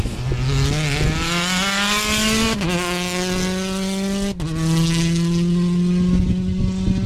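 Rally car engine accelerating hard through the gears as it drives past. Its pitch rises and then drops sharply at each upshift: about three seconds in, about four and a half seconds in, and again near the end.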